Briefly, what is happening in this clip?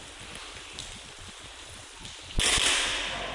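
Airsoft gunfire.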